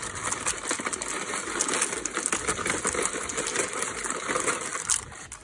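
Dry bow tie pasta rattling and sliding out of a cardboard box into a pot of boiling water: a dense clatter of many small clicks that drops off near the end.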